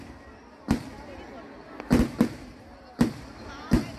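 Fireworks going off in the night sky: a string of about seven sharp bangs at uneven intervals, three of them close together about halfway through.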